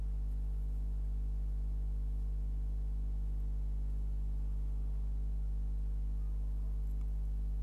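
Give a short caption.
A steady low hum with no changes or sudden sounds.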